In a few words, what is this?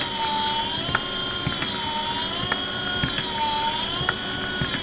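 wiper motor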